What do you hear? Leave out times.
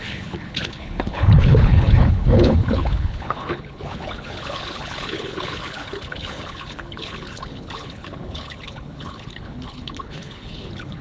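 A large pot of water bubbling at a rolling boil.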